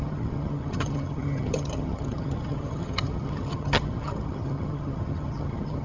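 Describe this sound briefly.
Low steady rumble with a few light taps.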